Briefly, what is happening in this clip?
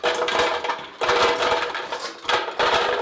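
Ice cubes clattering and clinking as they are tipped from a stainless steel mixing bowl into an empty clear blender pitcher, in several rushes with short pauses between them.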